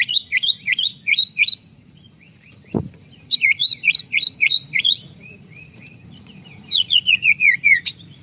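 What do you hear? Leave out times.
Common iora (cipoh) singing: loud phrases of five to eight quick notes, each note dropping in pitch.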